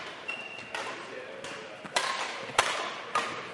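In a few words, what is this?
badminton racket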